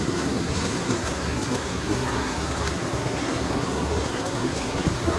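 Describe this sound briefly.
Small mountain stream running steadily: an even rush of flowing water.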